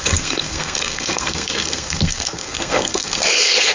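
Fingers pulling apart and squishing saucy chicken curry and rice by hand: a string of wet, sticky clicks and squelches, with a longer, louder wet noise just before the end.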